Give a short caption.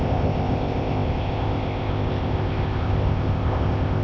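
Sport ATV engine running steadily at cruising speed on pavement, with a strong low drone and road and wind noise.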